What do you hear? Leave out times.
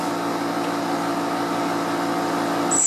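Steady low hum.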